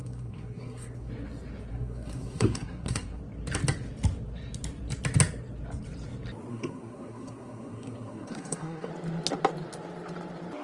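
Light clicks and taps in two short runs, the first from a few seconds in and a shorter one near the end, over a low steady room hum.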